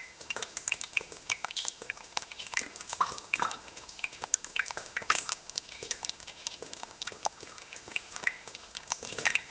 Montagnole, France - Small stream
A very small stream is flowing into the underground cement mine.